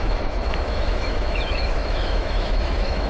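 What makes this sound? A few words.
diesel locomotive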